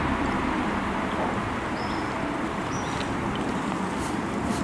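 Steady outdoor background noise with a few short, high chirps about a second apart and some faint clicks near the end.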